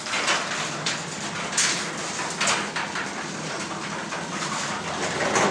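Sectional garage door rolling up on its electric opener, with the rattle and clicking of the door running in its tracks.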